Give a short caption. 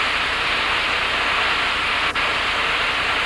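Steam locomotive venting steam from the top of its boiler.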